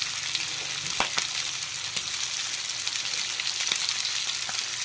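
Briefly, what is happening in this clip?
Strips of bacon frying in hot oil in a pan: a steady sizzling hiss with scattered small pops.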